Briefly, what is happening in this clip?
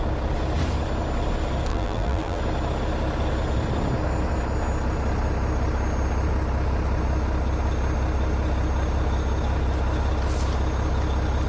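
Semi truck's diesel engine idling steadily: a continuous low hum.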